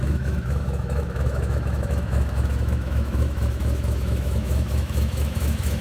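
Twin-turbo LSX V8 engine in a 1971 Chevelle idling steadily, a deep, loud exhaust note with an even pulse.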